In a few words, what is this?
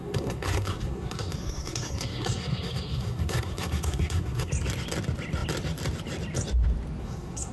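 birdsong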